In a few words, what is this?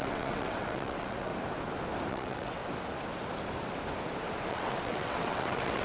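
ocean surf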